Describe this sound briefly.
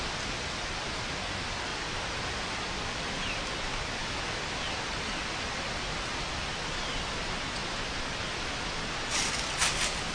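A steady outdoor hiss in dry autumn woods, broken by a few sharp crackles of a white-tailed deer stepping through dry leaf litter.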